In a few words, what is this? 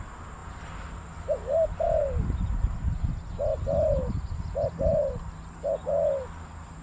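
dove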